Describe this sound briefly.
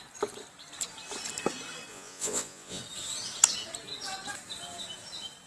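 Pieces of fish being washed by hand in a steel bowl of water: irregular splashing and sloshing.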